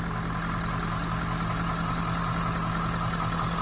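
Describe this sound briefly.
Ford 6.7 L Power Stroke V8 turbo-diesel idling steadily, just started after a CP4 high-pressure fuel pump and injector replacement.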